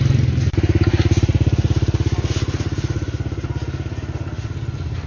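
A small engine running with a rapid, even throb, with a momentary drop about half a second in.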